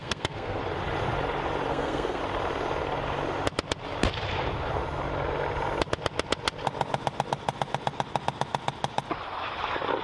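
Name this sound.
gunfire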